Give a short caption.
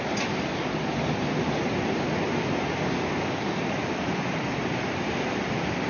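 Steady wash of ocean surf breaking along the beach, mixed with wind on the microphone.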